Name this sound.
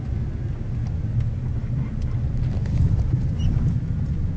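car interior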